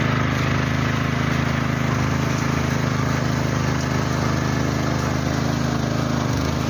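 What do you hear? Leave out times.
Toyama 212cc mini tiller's single-cylinder four-stroke petrol engine running steadily under load while its rotating tines churn through dry soil.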